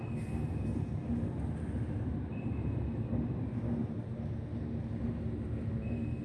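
A steady low rumble with a faint hum running through it, and a few short, high, steady tones.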